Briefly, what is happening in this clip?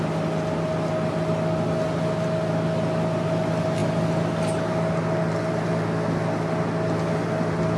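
Inside a 2001 New Flyer C40LF transit bus cruising at freeway speed: the steady drone of its Cummins C Gas Plus natural-gas engine and Allison B400R automatic transmission, with a thin whine that creeps slightly upward in pitch, over tyre and road noise.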